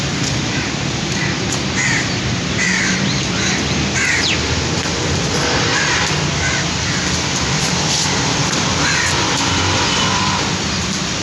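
Birds giving short calls, one every second or two, over a steady low hum.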